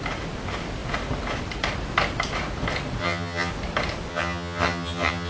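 Small screwdriver turning a body-fixing screw into a model locomotive's chassis: faint, irregular clicks, about two or three a second.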